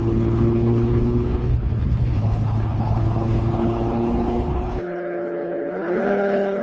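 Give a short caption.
Small car driving, heard from inside the cabin: engine and road noise with a drone that slowly climbs in pitch.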